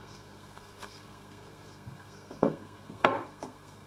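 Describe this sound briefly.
Sharpening stones on their handles being handled and set down on a table.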